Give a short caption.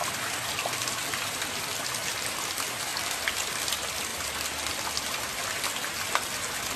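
Steady rain falling on trees and foliage, an even hiss with scattered sharper drop hits close by, a few of them louder.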